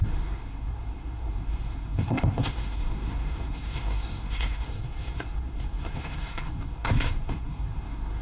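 Small plastic clicks and rustling as a Xiaomi pen and its ink refills are handled and taken apart, with a sharper click-knock about six and a half seconds in, over a low steady hum.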